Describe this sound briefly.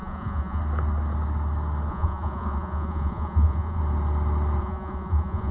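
Cessna 172's piston engine and propeller running steadily in flight, heard from inside the cabin as an even low drone.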